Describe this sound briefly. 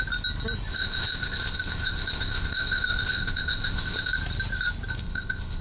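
Hunting dogs' collar bells ringing and jingling steadily as the dogs move and tug at a dead wild boar.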